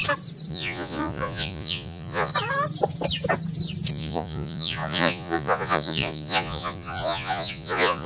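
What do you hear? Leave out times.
A flock of chickens clucking as they peck and feed, with many short, high, falling peeps from chicks among them.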